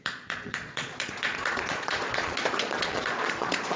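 Conference audience applauding. It starts with one person's evenly spaced claps, about four a second, and fills out into steady applause from several people.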